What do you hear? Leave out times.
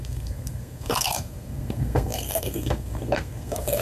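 Popped veggie and potato chips being bitten and chewed.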